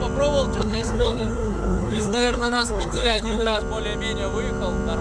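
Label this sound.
car engine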